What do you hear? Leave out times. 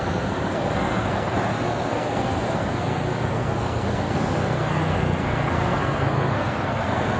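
Steady multi-lane highway traffic noise: heavy trucks and cars passing at speed, with tyre noise and the low drone of truck engines.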